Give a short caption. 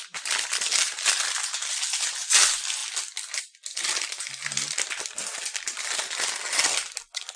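A plastic candy-kit packet being opened and handled, a dense crinkling and crackling rustle with two short breaks.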